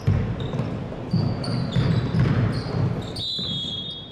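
Basketball game in a gym: a ball bouncing on the hardwood and sneakers squeaking in short chirps. Near the end a referee's whistle blows for about a second.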